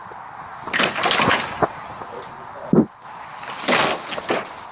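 Two short bursts of rustling noise, about a second in and about four seconds in, with a few dull thumps between and after them.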